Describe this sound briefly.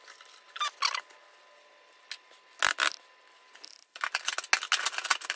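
Metal air-compressor fittings being handled and threaded together by hand: scattered clicks, taps and scraping.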